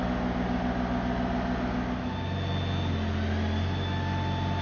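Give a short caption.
Compact excavator's diesel engine running steadily while it moves a chained load on tracks.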